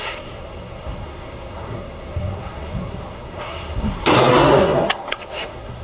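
Barnett Quad 400 crossbow fired once about four seconds in: a single sharp, loud release that rings on in an echoing room, followed by two quick sharp clicks.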